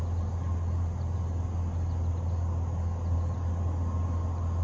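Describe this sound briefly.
A steady low hum runs without change.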